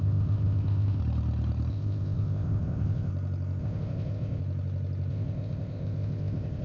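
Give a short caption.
1969 Case Construction King tractor's engine running steadily as it drives off to plow snow.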